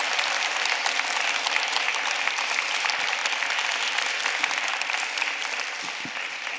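Audience applauding, many hands clapping together, dying down toward the end.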